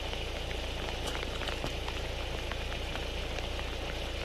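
Heavy rain falling steadily, with scattered sharp taps of drops striking close by, over a steady low rumble.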